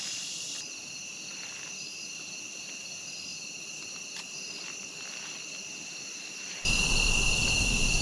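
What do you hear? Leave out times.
Dusk insect chorus.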